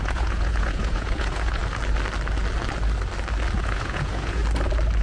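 Rain falling steadily on a tent, heard from inside: a dense patter of small drop taps over a continuous hiss.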